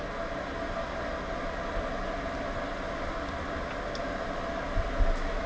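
A steady mechanical whirring hum with a faint steady whine in it, unchanging throughout; a short clink near the end.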